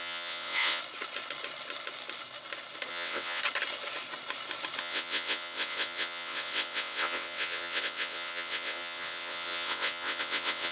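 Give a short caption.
Small pocket-knife blade chopping garlic cloves on a plastic cutting board.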